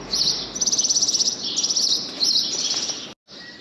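A small songbird singing a string of high, rapid trilling phrases.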